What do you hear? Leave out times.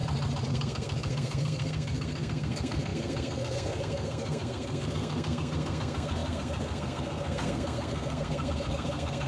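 A site concrete mixer's engine running steadily under load.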